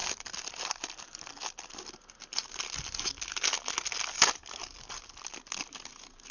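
The foil wrapper of a 2010 Topps Tribute baseball card pack being torn open and crinkled by hand: a dense, irregular run of crackles, with one sharp loud crackle about halfway through.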